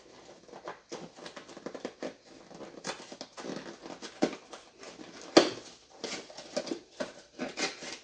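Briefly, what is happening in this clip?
A parcel of trading cards being opened by hand: irregular rustling, crinkling and clicks of packaging.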